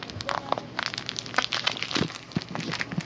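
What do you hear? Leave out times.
A cat wrestling with a fuzzy plush toy, grabbing and kicking it.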